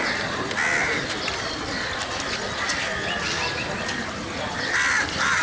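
Birds calling over steady background noise: a short call about a second in and two more close together near the end, with faint chirping in between.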